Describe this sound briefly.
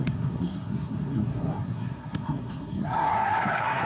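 People shouting at a soccer game.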